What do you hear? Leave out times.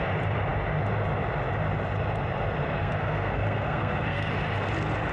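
Airbus A320's twin CFM56 turbofan engines at takeoff thrust: a steady jet roar with a deep rumble as the airliner lifts off and climbs away.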